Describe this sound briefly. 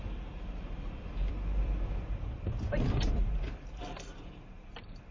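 Dashcam recording from inside a car: steady engine and road rumble.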